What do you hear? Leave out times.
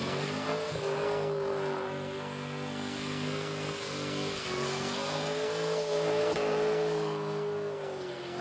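Holden VY Commodore wagon's LS1 V8 held at high revs through a burnout, with the rear wheels spinning.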